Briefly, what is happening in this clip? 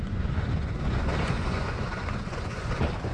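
Wind buffeting the microphone of a skier's point-of-view camera during a fast run, with skis hissing over the groomed snow.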